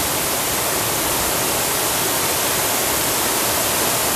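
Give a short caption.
Water pouring over a low dam in a wide, steady rush.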